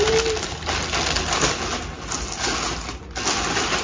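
Plastic packaging and clothing rustling and crinkling with scattered small clicks as an online clothing order is unwrapped and handled, with a short hummed 'mm' just after the start.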